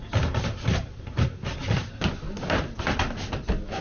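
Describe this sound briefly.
Handling noise: irregular clicks, knocks and rustling as cables are pulled through plastic wall trunking and tools are picked over.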